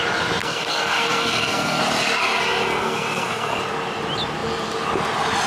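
Road traffic passing: a steady rushing vehicle sound that swells and eases, with a sharp click about half a second in, then cuts off abruptly near the end.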